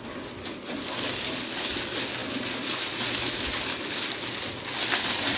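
Clear plastic packaging bag crinkling and rustling as a folded cotton t-shirt is handled and pulled out of it, a little louder near the end.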